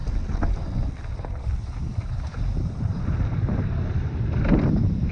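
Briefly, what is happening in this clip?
Mountain bike descending a rough trail: wind rushing over the microphone with tyres rolling over dirt and rocks and the bike's chain and frame rattling in quick, irregular knocks over bumps.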